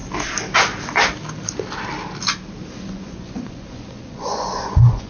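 Cloth rustling and swishing in short strokes as a fabric patch is smoothed and pinned onto a dress skirt by hand, with a dull thump about five seconds in.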